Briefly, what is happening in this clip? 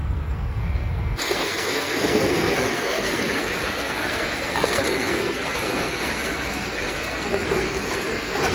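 A creek running over rocks.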